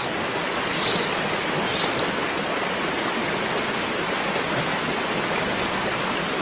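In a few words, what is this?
stream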